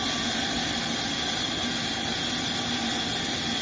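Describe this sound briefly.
Large sawmill band saw running and ripping through a log, a steady, dense machine noise with a high hiss.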